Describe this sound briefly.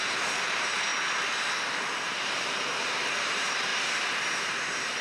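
Boeing 737-500's CFM56 jet engines running at taxi power as the airliner taxis in toward the gate.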